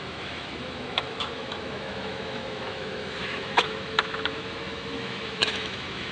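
A few sharp clicks and taps from hands handling an aluminium bifold door profile and its multipoint lock hardware. The loudest come about four and five and a half seconds in, over a steady background hum.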